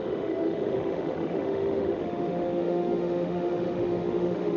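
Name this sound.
train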